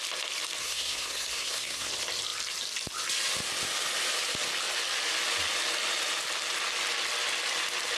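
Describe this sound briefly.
Slit green chillies and whole spices sizzling in hot oil in a stainless steel pot, a steady hiss with scattered sharp pops and crackles.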